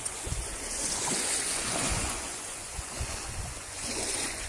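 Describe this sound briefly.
Small waves washing in over a shallow rocky reef shore.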